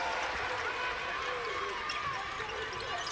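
Basketball being dribbled up the court on a hardwood floor, over a steady background of arena noise.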